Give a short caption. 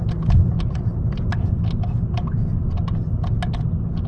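Light, irregular metal clicking as a 10 mm hex bolt with a washer is turned out by hand from an aluminium cover bracket in a 2005 Toyota Prius engine bay.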